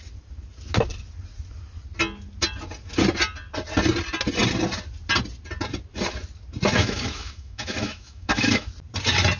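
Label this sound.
shovel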